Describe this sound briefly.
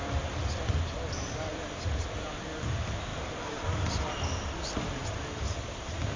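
Basketballs bouncing on a gym floor in repeated low thuds with sharp impact clicks and a couple of short high squeaks, under a man's speech.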